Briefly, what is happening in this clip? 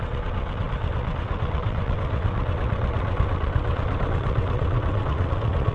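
Diesel tractor engines running under load as they pull ploughs, heard in several shots in turn. First a steady low engine note.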